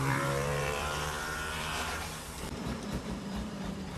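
International truck's diesel engine running as the truck drives, heard from inside the cab, with a strong pitched hum that is loudest in the first second or so.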